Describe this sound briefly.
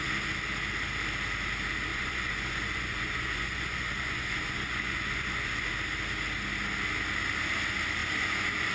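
Light ski-plane's engine and propeller running steadily, heard close up from a camera mounted on the aircraft. The drone holds an even pitch and level throughout.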